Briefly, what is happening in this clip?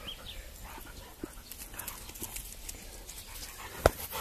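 An American bulldog panting in the heat.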